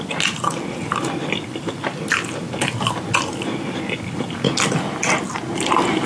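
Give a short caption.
A man chewing a mouthful of fried chicken close to the microphone: irregular crunches and clicks of the crispy breaded skin between his teeth.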